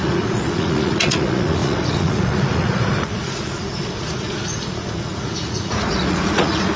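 Outdoor background noise with faint bird chirps and a sharp double click about one and a half seconds in.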